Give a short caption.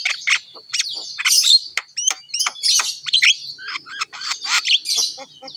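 Javan myna singing hard: a nearly continuous run of chattering, squawks and whistles.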